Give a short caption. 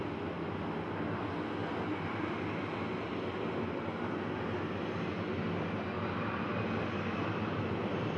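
Jet engines of a Bombardier CRJ regional jet running at high power as it moves along the runway: a steady, loud roar with a faint whine that slowly shifts in pitch.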